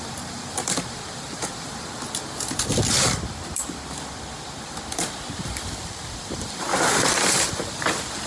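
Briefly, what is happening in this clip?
Scattered sharp clicks and knocks as the packing straps of a treadmill's cardboard box are cut with scissors and the box is handled.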